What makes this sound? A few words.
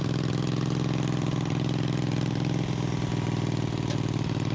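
tractor engine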